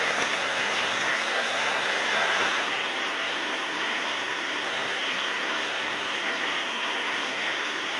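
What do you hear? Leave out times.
Waterfall rushing steadily, an even wash of falling water.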